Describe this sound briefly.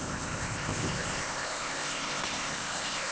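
Shallow winter runoff stream rushing and splashing over stones and down a small spillway step.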